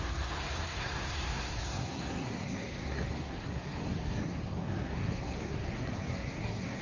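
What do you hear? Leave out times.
Water rushing and churning through a canal lock's sluices into the lock chamber, a steady rushing noise.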